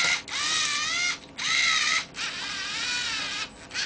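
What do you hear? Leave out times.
Lego Mindstorms NXT servo motors and gear trains whirring in a rapid series of short stop-start bursts, each with a wavering whine, as the robot's arms flip, rotate and turn a Rubik's Cube.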